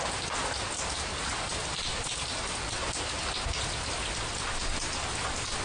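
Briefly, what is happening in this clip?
Steady rain falling, with many scattered sharp taps of individual drops striking close by.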